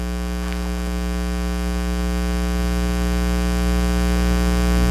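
Steady electrical mains hum with many even overtones, a buzzing drone in the church's sound feed that grows a little louder through the second half.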